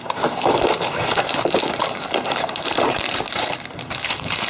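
Packaging handled by hand: a cardboard phone box is opened with a few sharp clicks, then a handset in a clear plastic bag is lifted out with steady crinkling.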